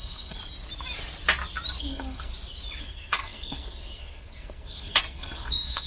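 Birds calling in the background, thin high-pitched calls, with a few short sharp clicks and rustles as the flour and its plastic bag are handled over a steel plate.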